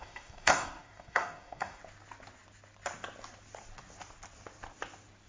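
Whiteboard duster wiping across a whiteboard in a series of short, scraping strokes, the loudest about half a second in.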